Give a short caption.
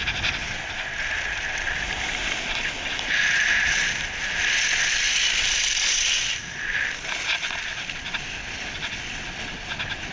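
Skis hissing and scraping over packed snow on a downhill run, with wind on the microphone, the hiss swelling and fading in surges with the turns. A faint steady high tone runs underneath.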